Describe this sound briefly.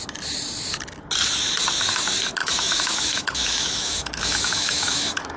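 Aerosol spray-paint can hissing as a graffiti tag is sprayed.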